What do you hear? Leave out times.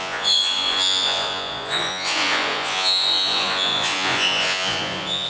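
Table tennis rally: the ball clicks again and again off bats and table in quick exchanges.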